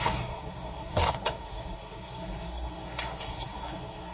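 A turntable's body being set down upside down on a workbench: one loud thump about a second in, then a few faint clicks of handling.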